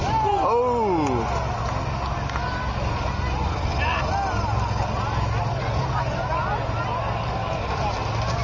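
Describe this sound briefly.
Combine harvester engines running in a demolition derby arena: a loud, steady low rumble, with voices heard over it now and then.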